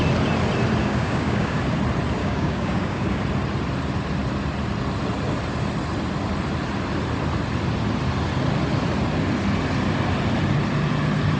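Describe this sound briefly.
Airbus A320 airliner's CFM56 jet engines passing high overhead, heard as a steady distant low rumble.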